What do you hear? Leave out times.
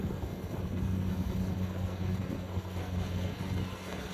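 Kubota DC70 combine harvester's diesel engine and threshing machinery running under load with a steady low drone.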